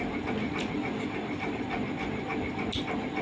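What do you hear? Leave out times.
Eating sounds from a hand-fed meal of rice and curry.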